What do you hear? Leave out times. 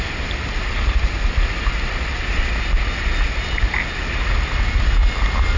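Wind rumbling on the microphone of a camera riding on a FunJet RC plane in fast flight.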